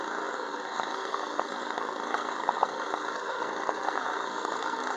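Peugeot 103 MVL moped's 50 cc two-stroke single-cylinder engine running steadily under way, with a few short clicks here and there.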